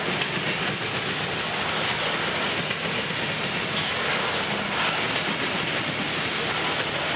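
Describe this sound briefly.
A CSX freight train of loaded hopper cars rolling past close by: a steady rumble and clatter of steel wheels on rail that holds throughout.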